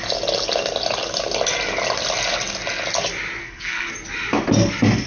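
Water pouring in a splashing stream from a copper jug into an aluminium pressure cooker, stopping about three seconds in. Near the end come two dull knocks about half a second apart.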